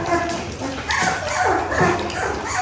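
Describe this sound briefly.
A litter of 3.5-week-old puppies lapping and slurping thin, milky puppy mush from stainless steel saucer feeders: a busy run of small wet clicks.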